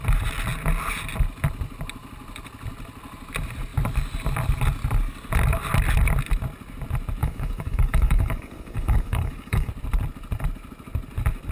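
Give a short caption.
Wind buffeting the helmet-mounted microphone in irregular low gusts, with the engine only faint beneath.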